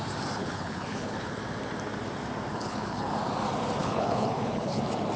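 Steady low rumble of vehicle noise, swelling a little louder about three and a half seconds in.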